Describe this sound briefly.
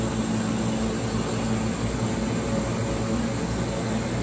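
Steady machine hum and hiss of aquarium equipment, with a few constant low tones and no change in level.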